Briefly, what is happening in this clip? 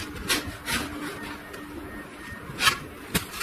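Snow shovel cutting into packed roof snow: a series of short crunching scrapes, about nine in all, as snow is dug and thrown.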